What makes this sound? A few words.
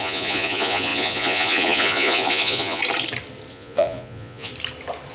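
water pouring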